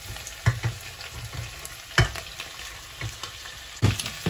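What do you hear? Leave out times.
Onions sizzling in olive oil and margarine in a steel pan as flaked hake is scraped in from a glass dish with a spatula and stirred. Several sharp knocks of the spatula against the dish and pan.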